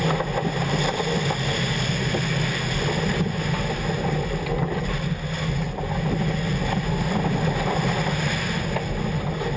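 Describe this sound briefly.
2011 Subaru WRX's turbocharged flat-four engine driven hard on a dirt rally course, its note rising and falling, with a steady rush of tyres and road noise underneath.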